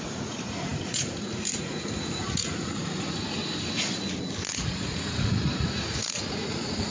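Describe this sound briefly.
Small DC gear motors of a homemade remote-control tractor running.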